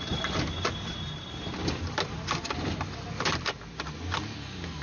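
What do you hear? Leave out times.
Sharp metallic clicks and knocks of steering-wheel horn-contact parts being handled, scattered irregularly.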